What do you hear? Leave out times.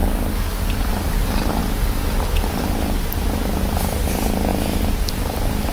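A Siberian kitten purring softly and steadily, with occasional faint licking sounds as it grooms its fur.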